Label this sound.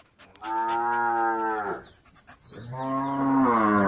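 cow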